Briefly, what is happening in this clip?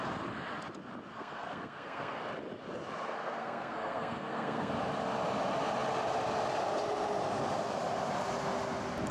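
Road traffic going past close by: an orange wheeled excavator driving along with cars, its diesel engine and tyres giving a steady, loud noise with a held whine.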